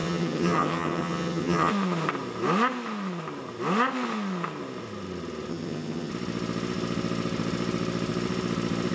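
Honda CB400Four air-cooled inline-four through a Yoshimura 4-into-1 collector exhaust with the silencer baffle in, revved in five quick throttle blips about a second apart, each rising and falling back. It then settles to a steady idle. The engine is fully warmed up.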